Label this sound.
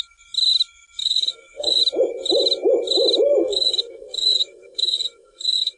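owl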